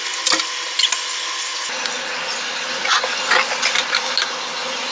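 Several short, light clicks and clinks over a faint steady hiss, the loudest about three seconds in: small objects being handled on a desk.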